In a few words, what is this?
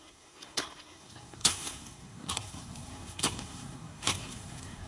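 hoe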